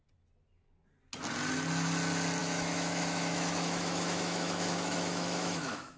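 Indian mixer grinder (mixie) running, grinding bread into fine crumbs. It switches on abruptly about one and a half seconds in, runs loud and steady at one pitch for about four and a half seconds, then winds down near the end.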